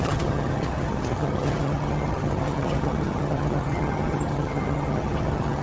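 Small songbirds giving a few very short, high chips, with two sharp knocks at the start as birds work the seed feeder, over a steady low background rumble.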